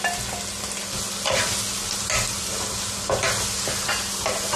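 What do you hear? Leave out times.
Fried chicken pieces being spooned from a glass bowl into a nonstick pan, with the spoon knocking and scraping. The pan is sizzling.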